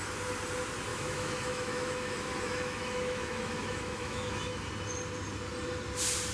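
A pair of EMD F125 diesel-electric locomotives shoving an arriving passenger train slowly past at close range, engines running with a steady low drone and a steady whine over it. A short hiss comes about six seconds in.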